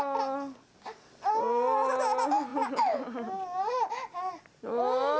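Baby babbling and laughing in three long, drawn-out vocal runs with short pauses between, while mouthing a wet cloth.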